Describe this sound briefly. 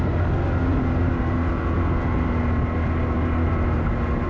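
Side-by-side UTV engine running steadily under way on a dirt trail, its pitch drifting slightly up and down with the throttle.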